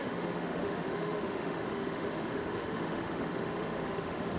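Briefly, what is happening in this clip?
Steady engine and road noise heard from inside a car's cabin, with a low hum.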